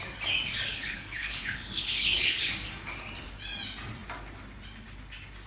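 Moluccan cockatoo giving a run of short, high chirping calls, loudest around two and a half seconds in, then quieter near the end.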